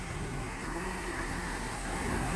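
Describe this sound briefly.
A road vehicle passing on the street.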